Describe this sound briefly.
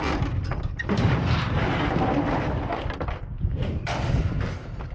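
Rigid plastic display panels and cardboard-framed air filters clattering and cracking as they are shifted and trodden on in a dumpster.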